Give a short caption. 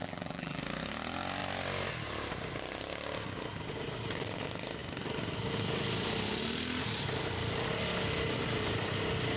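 Vintage trials motorcycle engine running at low revs, the revs rising and falling with the throttle as the bike picks its way up a steep section.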